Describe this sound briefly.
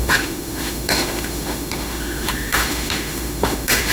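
Metal potato masher pounding cooked mutton in a steel bowl.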